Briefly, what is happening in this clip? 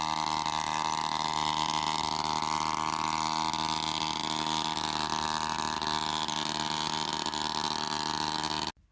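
Backpack motorized mist-blower sprayer's small two-stroke engine running steadily as it blows spray over the crop.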